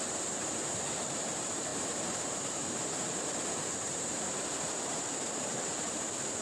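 Fast-flowing river water rushing steadily over a shallow, rippled stretch.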